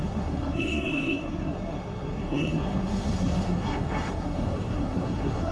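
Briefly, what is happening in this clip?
Narrow-gauge Darjeeling Himalayan Railway diesel locomotive engine running with a steady low throb.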